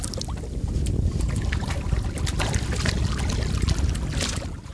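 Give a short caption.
Golden trevally splashing at the surface beside a boat as it is brought in and grabbed, over a steady low rumble of wind and water against the hull.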